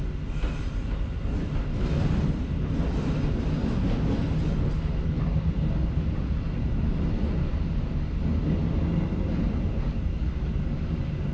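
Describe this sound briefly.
Passenger train running along the track, heard from the rear of the train.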